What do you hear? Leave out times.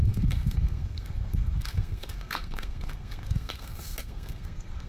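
Stiff plastic trading-card booster pack wrappers and cards being handled, crinkling with irregular sharp crackles and clicks and a few soft bumps.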